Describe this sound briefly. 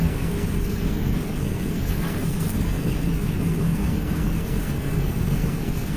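Steady low rumbling hum with no speech, even throughout.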